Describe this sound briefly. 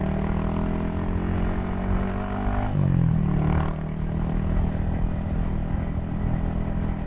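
Yamaha XSR155's single-cylinder four-stroke engine under way.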